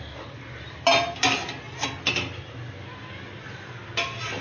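Several sharp metal clanks and clinks: a flat aluminium plate used as a lid is taken off a hammered aluminium pot, with a perforated spoon knocking against the metal. The clanks come about a second in, a few more in quick succession, and again near the end.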